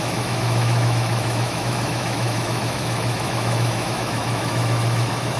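1991 Ford Mustang GT's 5.0 V8 idling steadily in neutral, with a metallic rattle from the clutch fork bouncing erratically in the T-5 bell housing, heard with the inspection cover off. The owner takes it for a sign of a seized, failed throwout bearing.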